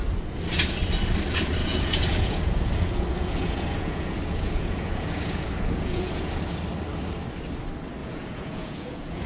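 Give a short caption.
Buffalo Southern Railroad diesel switcher locomotives running slowly past, their engines rumbling steadily and fading somewhat as they move away.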